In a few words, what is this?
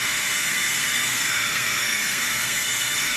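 heat gun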